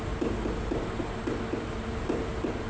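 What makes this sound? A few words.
chalk writing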